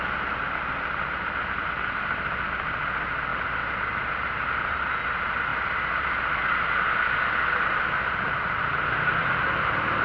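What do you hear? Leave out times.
Vehicle engines idling in stopped traffic, with a steady hiss over them.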